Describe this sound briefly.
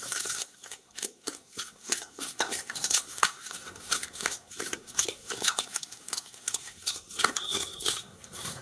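Raw fish pieces being mixed by hand with spice masala and ginger-garlic paste in a dish. It is a dense, irregular run of small clicks and knocks against the dish, with a couple of short pauses.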